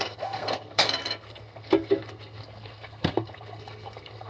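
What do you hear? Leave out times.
A metal spoon stirring and scraping a bubbling masala gravy in a steel kadhai.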